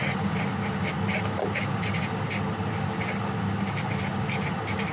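Felt-tip marker writing on paper: a quick run of short scratching strokes as words are written, with one brief louder tick about one and a half seconds in. A steady low hum sits underneath.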